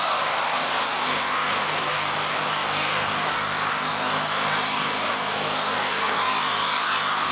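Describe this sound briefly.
Briggs & Stratton 16 hp opposed twin-cylinder engine of a 1990 Montgomery Ward lawn tractor running steadily and smoothly, now firing on a newly fitted ignition coil after a no-spark fault.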